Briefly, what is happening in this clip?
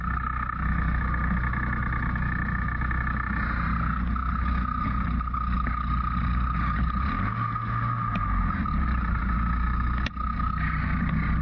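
Turbocharged Polaris Dragon two-stroke snowmobile engine running under load.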